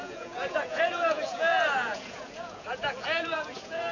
Place de la Réunion, Paris, France - Place de la Réunion 75020 Paris
Marché du dimanche matin Place de la Réunion
world listening day
18 July 2010